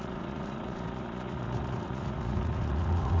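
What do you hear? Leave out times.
Recording presented as a radio-telescope capture of a strange signal.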